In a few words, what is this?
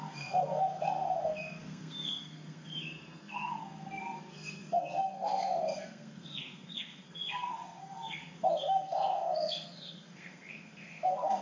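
dove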